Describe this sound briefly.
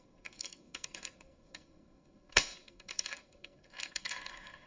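Clicks and clacks of a small die-cast metal model car being handled, its hinged doors worked open, with brief scraping and rubbing in between.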